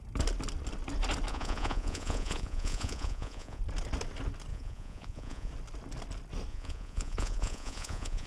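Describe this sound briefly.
Mountain bike riding down a rough dirt forest trail: tyres crunching and rattling over dirt, roots and rocks, with a constant clatter of sharp knocks from the bike and a low rumble.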